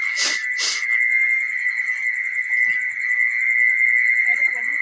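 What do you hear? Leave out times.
Recorded mole cricket call played loud through a horn loudspeaker: a steady, unbroken high buzzing trill, used as a lure to draw mole crickets to the light.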